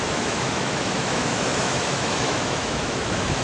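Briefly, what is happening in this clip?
Ocean surf breaking and washing at a point break, a steady rushing noise of waves.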